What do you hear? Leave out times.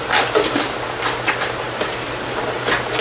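Close-up chewing of a calzone's crispy baked crust: scattered soft crunches and wet mouth clicks at irregular intervals.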